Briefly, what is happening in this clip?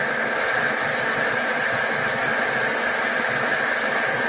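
Metal lathe turning a metal clutch-housing blank while a boring tool cuts the inner bore.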